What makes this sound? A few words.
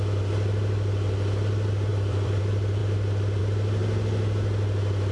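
car exhaust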